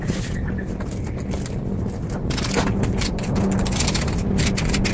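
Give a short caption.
Scattered light clicks and rattles of hands handling parts on a small engine, over a faint steady hum.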